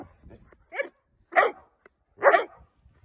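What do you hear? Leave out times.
A dog barking repeatedly.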